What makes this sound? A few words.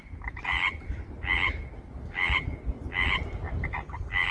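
frog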